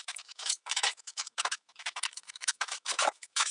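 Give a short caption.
Rapid small clicks and ticks of screws being undone on the plastic underside of a Lenovo G570 laptop.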